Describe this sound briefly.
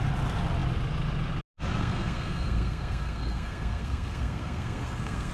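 Road traffic on a rural road: the steady low rumble of nearby car engines and tyres.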